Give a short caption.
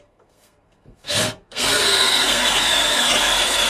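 DeWalt cordless drill boring into a wooden beam with a wide wood bit: a few short trigger blips.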